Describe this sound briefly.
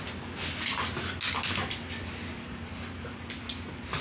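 A puppy scrambling about and playing on a vinyl floor: scattered clicks and scrapes of claws and paws.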